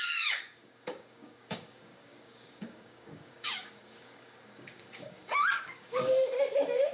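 Toddler's high-pitched excited squeals: a loud falling shriek right at the start and two shorter ones later. A few sharp knocks come between them, and wordless babbling follows near the end.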